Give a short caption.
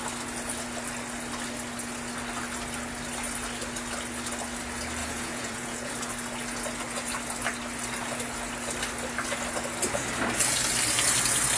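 Brastemp Vantage top-load washing machine filling.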